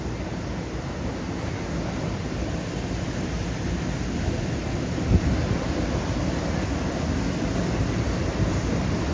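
Steady low rushing noise of water gushing from a sheared fire hydrant, with a single thump about halfway through.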